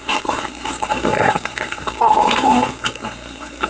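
Close-up mouth sounds of a person eating soaked rice by hand: chewing and a run of short wet clicks and smacks. A brief clucking call about two seconds in is the loudest sound.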